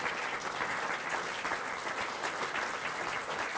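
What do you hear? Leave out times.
A large audience applauding steadily and at length, with dense, even clapping throughout.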